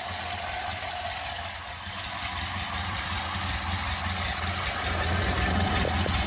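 1928 Ford Model A's four-cylinder engine idling steadily.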